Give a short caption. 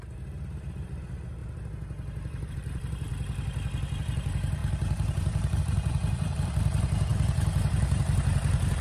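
Harley-Davidson Sportster Iron 883's air-cooled 883 cc four-stroke V-twin running at idle with a steady, rapid pulsing beat.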